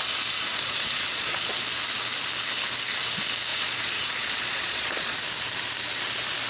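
Thin-shaved ribeye sizzling steadily in olive oil on a hot Blackstone flat-top griddle, with a few faint crackles.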